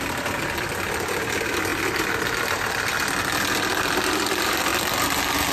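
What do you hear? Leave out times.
Prewar Marx Commodore Vanderbilt tinplate electric locomotive pulling its red eight-wheel passenger cars around the track: a steady motor whir with the wheels clattering over tinplate rails.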